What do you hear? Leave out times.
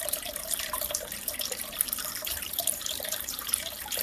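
Aquarium water trickling and bubbling steadily, with a constant patter of small drips and bubble pops.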